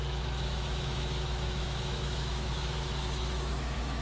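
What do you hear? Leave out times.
MTZ-82 Belarus tractor's four-cylinder diesel engine running steadily, heard from inside the cab.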